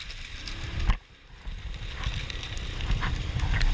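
ATV ride on a rough gravel trail heard through a helmet-mounted action camera: wind rumbling on the microphone with knocks and rattles from the bumpy ride, which grow louder toward the end. The sound drops out briefly about a second in.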